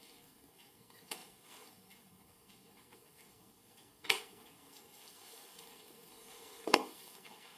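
Sharp plastic clicks and knocks from handling equipment: one about a second in, louder ones about four and six and a half seconds in, and a quick double click near the end, over faint light ticking.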